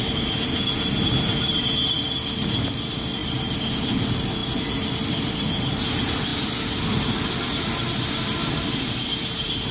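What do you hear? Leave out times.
Metal lathe boring out a bushing with a boring bar: steady machining noise from the turning chuck and the cut.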